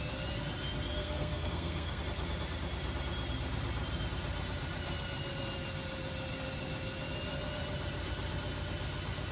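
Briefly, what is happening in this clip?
Zanussi ZWF16070W1 washing machine turning its drum: a steady motor whine that wavers in pitch.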